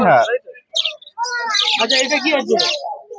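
Caged pet birds chirping: short high chirps about half a second in and again shortly before the end, with more chirping mixed into murmured voices in between.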